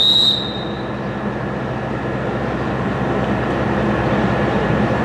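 A ZSSK class 671 double-deck electric multiple unit stands at the platform with its equipment running as a steady hum. A short, high, clear whistle sounds near the start.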